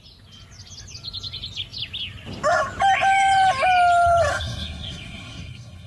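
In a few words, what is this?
rooster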